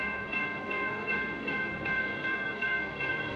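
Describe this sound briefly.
Railroad grade-crossing warning bell ringing continuously in a quick, even rhythm. Under it a diesel locomotive's engine drones.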